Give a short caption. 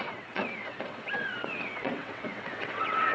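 Several sharp clicks or knocks.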